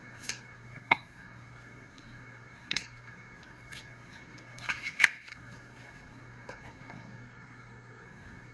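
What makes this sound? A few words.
kitchen utensils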